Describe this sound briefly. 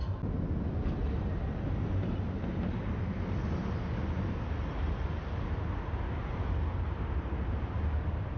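Trams and cars passing on a city street: steady tyre and engine noise with a deep rumble.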